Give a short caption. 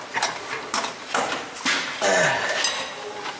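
Irregular light metallic clicks and knocks of hand tools, a pry bar among them, working at the tight V-band clamp on the exhaust downpipe.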